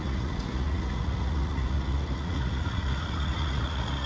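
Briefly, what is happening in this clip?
Steady low engine rumble.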